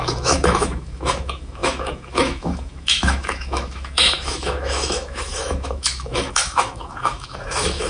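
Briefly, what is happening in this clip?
Close-miked chewing and crunching of papaya salad with seafood and raw greens, heard as a dense run of short crisp crunches and wet mouth clicks.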